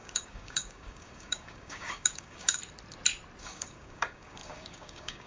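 A ceramic soup spoon and chopsticks clinking against a ceramic bowl while rice noodles are stirred in broth: about a dozen irregular, sharp clinks, some with a short bright ring.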